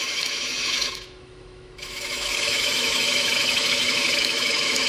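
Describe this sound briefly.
Bowl gouge cutting the inside of a walnut bowl spinning on a Powermatic lathe: a loud rushing scrape of wood shavings, broken several times by short pauses where the tool comes off the wood. The lathe's steady hum runs underneath.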